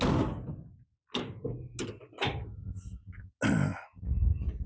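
Metal compartment doors on a truck's utility service body being shut and opened: a thunk as a door closes just after the start, several latch clicks, and another clunk a little before four seconds as a drop-down compartment door is let down on its straps.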